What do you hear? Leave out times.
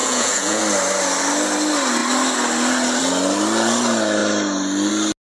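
Off-road 4x4 engine revving under load on a rough dirt track, its pitch rising and falling with the throttle.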